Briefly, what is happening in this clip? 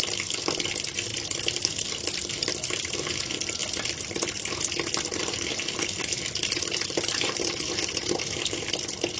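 Steady stream of water running from an opened valve on a mains-pressure solar hot water line, pouring over a thermometer probe. The water is being run off to clear the cooled water from the line before the tank temperature is read.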